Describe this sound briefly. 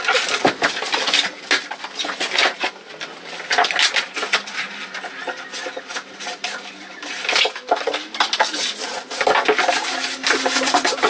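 Irregular clicks, knocks and rustling from thick wallpaper being handled, hung and pressed flat onto a wall by hand.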